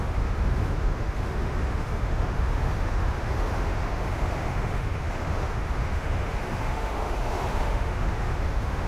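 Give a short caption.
Wind blowing over the microphone: a loud, continuous rushing noise with a heavy low rumble that swells and eases unevenly.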